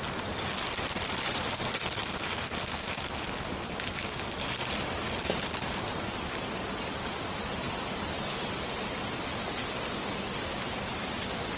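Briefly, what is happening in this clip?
A crinkly plastic bag of hot Cheetos being handled, crackling in several separate bursts over a steady outdoor hiss.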